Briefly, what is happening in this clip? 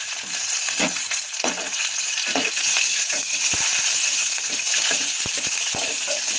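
Tempering spices sizzling in hot oil in a metal pot.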